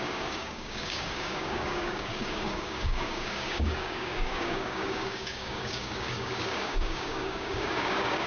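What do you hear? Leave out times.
Water running from a handheld shower sprayer into a bathtub, splashing over a wet pug.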